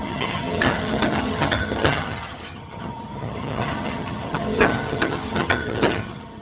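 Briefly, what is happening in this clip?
APS RPS-504 punch line punching holes in a steel flat bar. A steady machine hum runs under it.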